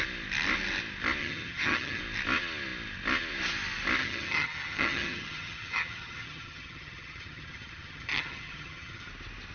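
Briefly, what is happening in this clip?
Several motocross bikes running at the starting gate, their riders blipping the throttles again and again so that the engines rise in pitch in short, repeated revs over a steady idle.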